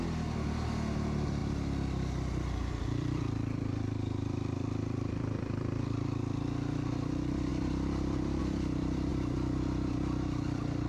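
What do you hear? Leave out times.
Yamaha YFZ450 ATV's single-cylinder four-stroke engine running hard under throttle while riding.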